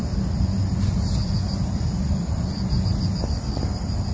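Crickets trilling steadily outdoors, a continuous high-pitched band, over a low, steady rumble.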